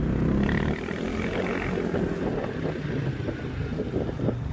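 Wind buffeting the microphone on a moving motorcycle, with road and traffic noise; a low engine drone is loudest in the first second, then drops away.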